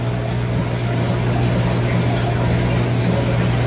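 Aquarium equipment running steadily in a fish room: a constant low hum under the fizz of bubbling water.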